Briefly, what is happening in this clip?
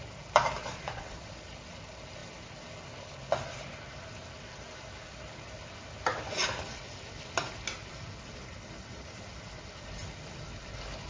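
A metal spoon stirring chicken and potato curry in a kadai over a steady low sizzle.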